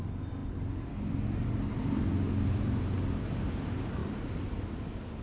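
A vehicle passing by, its engine and road noise swelling about a second in and fading away over outdoor background noise.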